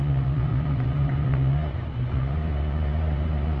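A bogged-down 4x4's engine revving hard as it tries to pull free of floodwater. The engine note holds steady, dips briefly about halfway through, then climbs again.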